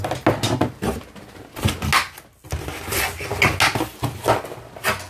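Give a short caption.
Shrink-wrapped vinyl LP being slid out of a cardboard mailer box and set down.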